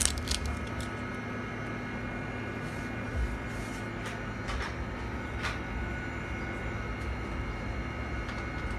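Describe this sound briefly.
Steady hum with several fixed tones from a phone-screen freezing separator's cooling unit running.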